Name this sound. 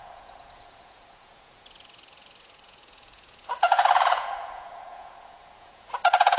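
animal call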